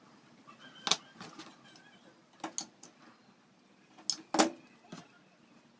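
A handful of sharp, separate clicks and taps, loudest about a second in and about four and a half seconds in, from small PVC sheet pieces and a snap-off cutter knife being handled and set down on a plastic cutting mat.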